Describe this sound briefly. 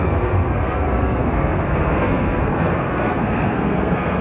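The four turbofan jet engines of a C-17 Globemaster III flying over: a steady jet roar with a high whine that slides slowly down in pitch, the whole sound fading gradually.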